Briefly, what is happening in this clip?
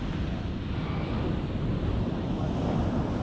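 Ocean surf breaking steadily on a beach, with wind buffeting the microphone.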